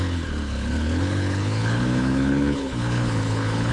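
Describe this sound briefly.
Honda XR150L's air-cooled single-cylinder four-stroke engine accelerating hard.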